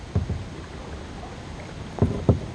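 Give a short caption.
A kayak being paddled.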